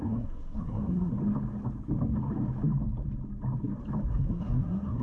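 Outrigger canoe (waka ama) under paddle: water washing and splashing along the hull and float, with wind buffeting the camera microphone.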